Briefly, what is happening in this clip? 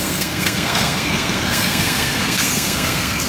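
Steady mechanical din of a corrugated carton folder gluer line with in-line packing running, with scattered sharp clacks and a few brief high squeaks.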